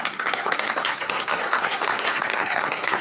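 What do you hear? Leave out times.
Audience applauding, many people clapping at once, starting abruptly and holding steady.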